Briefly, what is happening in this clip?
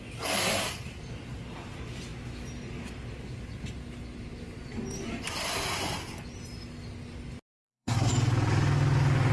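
A hex key turning the brass service valves on a split-type air conditioner's outdoor unit, with small metal clicks and several short hisses of refrigerant as the valves are opened into the newly vacuumed lines.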